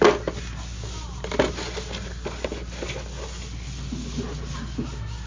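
A cardboard toy box being handled: a sharp knock just after the start, a smaller one about a second and a half later, and light scratching and rustling between.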